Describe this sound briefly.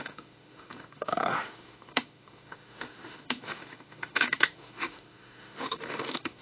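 Revoltech Ryu action figure being posed by hand: its ratcheting revolver joints click in quick, irregular runs.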